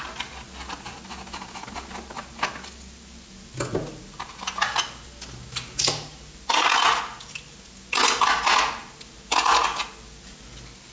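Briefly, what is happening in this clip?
Hard plastic toy parts and a plastic packaging tray being handled: scattered clicks and taps as pieces are picked up, fitted and set down.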